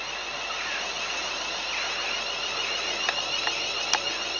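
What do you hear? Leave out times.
ScotRail Class 380 Siemens Desiro electric multiple unit drawing into the station and standing at the platform: a steady high-pitched electrical whine over a hiss.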